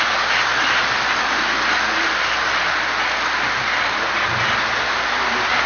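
Lionel O-gauge model freight train running: a steady rolling hiss and rattle of the cars' wheels on three-rail track.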